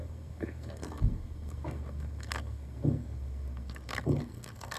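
A thin stream of water poured slowly from a plastic container onto instant snow powder in a plastic tub, giving irregular soft crackles and splats about every half second.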